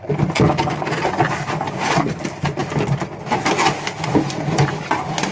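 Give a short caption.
Cardboard boxes being handled and packed: flaps scraping and folding, with knocks and thumps, coming in bursts with short pauses between them.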